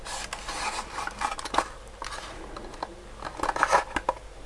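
Hands handling and squeezing a 1/24 scale Airfix Hellcat plastic model fuselage: plastic rubbing and scraping against the fingers, with a few light clicks.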